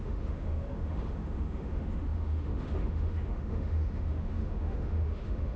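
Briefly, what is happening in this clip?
Chiba Urban Monorail 1000 Series suspended monorail car running between stations: a steady low rumble of running noise.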